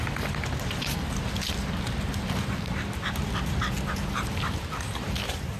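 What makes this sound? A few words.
dog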